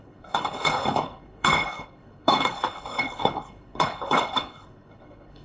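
Frying pan shaken and slid against a gas burner's metal grate to swirl melting butter: four bursts of scraping and rattling with a metallic ring.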